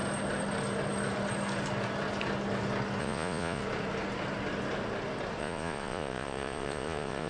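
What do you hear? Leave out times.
An engine running steadily with a low hum over city street noise.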